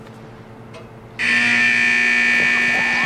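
An electric school bell buzzing loudly and steadily, starting suddenly about a second in, with faint children's voices under it.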